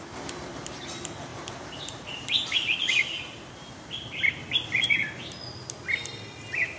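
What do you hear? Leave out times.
Red-whiskered bulbul singing in quick, chirpy warbled phrases, coming in clusters with short pauses between them.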